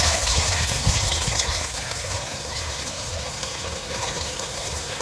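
Muddy water pouring through a gap in a mud dam into a woven bamboo fish trap, the current carrying small fish into the basket. It is louder for the first second or two, then settles to a quieter, steady trickle.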